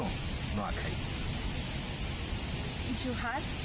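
Steady, even background hiss, broken by a few short snatches of a person's voice near the start and again shortly before the end.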